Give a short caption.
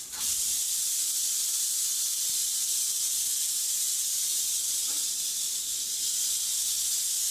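Canebrake rattlesnake rattling its tail in a steady high-pitched buzz, a defensive warning as it is hooked up out of its enclosure.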